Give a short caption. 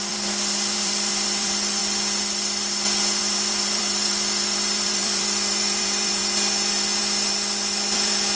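Gorton 0-16A Super Speed mill spindle running at its top speed of about 12,000 RPM with a 1-1/4-inch router bit on a roughing pass in Claro walnut, a steady high-pitched whine. A shop vac runs steadily alongside to catch the dust.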